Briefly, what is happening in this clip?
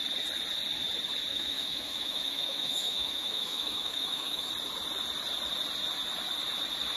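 Crickets trilling in one steady high tone over a soft, even rush of flowing river water.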